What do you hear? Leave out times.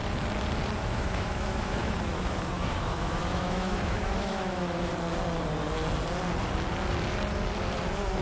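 Quadcopter drone's electric motors and propellers humming steadily, picked up by the drone's own onboard camera, the pitch wavering gently up and down as it adjusts its flight. Wind rumbles on the microphone underneath.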